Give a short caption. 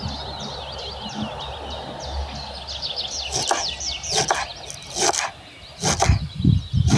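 Kitchen knife chopping fresh herbs on a wooden cutting board.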